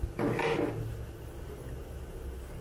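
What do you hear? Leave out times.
Stainless-steel chopsticks clinking against a ceramic bowl while noodles are stirred and lifted.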